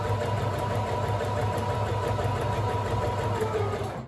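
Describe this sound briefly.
Electric domestic sewing machine stitching a seam, set to a straight stitch that also zigzags.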